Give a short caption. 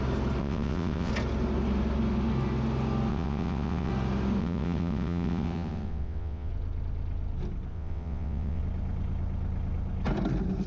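Kubota LX2610 compact tractor's diesel engine running steadily as its rear blade drags along a snow-covered gravel driveway, with a broad scraping noise over the engine hum.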